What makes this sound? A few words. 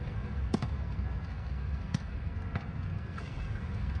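outdoor ambience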